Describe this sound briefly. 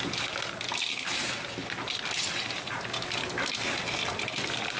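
Small dried anchovies, mixed with almonds and chopped chili peppers, being tossed by gloved hands in a large stainless steel bowl: a dry, crisp rustling and crackling that comes and goes with each toss.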